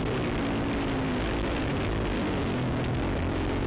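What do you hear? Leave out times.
Dirt bike engine racing, its pitch rising and falling again and again as the rider works the throttle through the turns. Picked up very loud and close by a camera mounted on the bike's handlebars.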